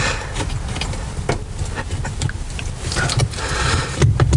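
Metal parts knocking and scraping as the gear lever's bush housing plate is worked by hand against its mounting studs, with a quick cluster of sharp clicks about four seconds in. A steady low rumble lies under it.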